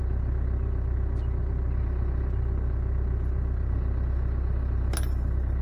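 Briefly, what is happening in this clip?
Steady low hum of the homemade cylinder machine's power unit running.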